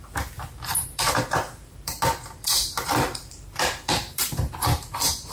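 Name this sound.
laptop disassembly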